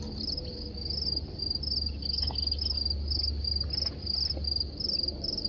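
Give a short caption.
Crickets chirping steadily in a fast, even, high-pitched pulse, with a few faint clicks here and there.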